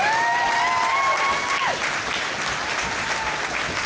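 Crowd applauding. A high call from the crowd rises at the start and holds for about two seconds over the clapping.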